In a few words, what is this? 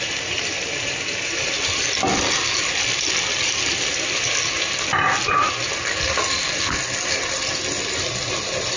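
frying food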